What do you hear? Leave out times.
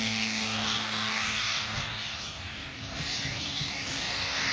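Propeller noise from an electric giant-scale RC P-51D Mustang: a 24x8 two-blade propeller driven by a brushless electric motor, with no sound generator fitted.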